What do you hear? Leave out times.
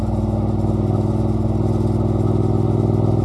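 Triumph Bonneville Bobber's 1200 cc parallel-twin engine running through a British Customs straight-pipe exhaust while under way.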